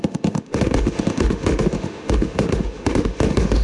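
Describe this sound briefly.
Proline 'Tartarian Empire' 241-shot compound fireworks cake firing in volleys: clusters of rapid reports and crackling bursts, with short pauses between them.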